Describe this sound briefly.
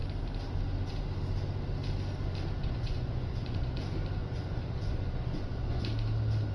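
Inside a moving local train: a steady low running drone with clicks of the wheels passing over rail joints and track gaps.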